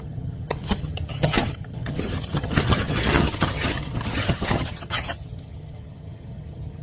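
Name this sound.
plastic packaging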